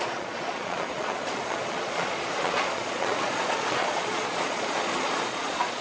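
Steam-hauled train rolling past along a station platform: wheels running on the rails with faint clicks, over a thin steady high whine, growing steadily louder as it comes closer.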